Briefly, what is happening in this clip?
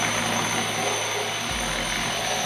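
Kawasaki variable-speed angle grinder with a sanding pad wet-sanding a concrete countertop: a steady high motor whine over a gritty grinding noise, like a dentist's drill filling a cavity.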